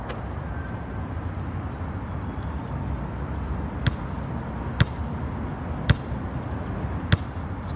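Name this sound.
basketball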